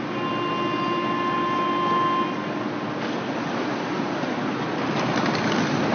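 Athens Metro Line 3 train starting to pull out of the station. A steady tone is held for about two seconds, then the rumble and rail noise of the moving cars build and are loudest near the end.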